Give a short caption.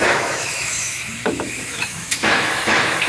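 Compressed-air applicator gun spraying protective coating onto a car's underbody seams: air hissing in many short bursts as the trigger is pulled and released, with a few sharp clicks in between.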